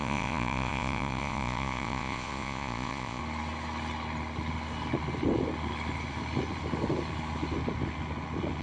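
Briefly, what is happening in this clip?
Kubota DC-105X rice combine harvester running steadily under load as it cuts and threshes, its diesel engine giving a constant low drone.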